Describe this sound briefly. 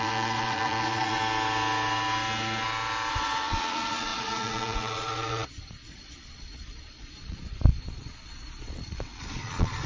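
A small brushless motor belt-driving a dovetail grinding spindle with a sandpaper pad, running with a steady whine of several tones while it grinds the steel cross-slide dovetail.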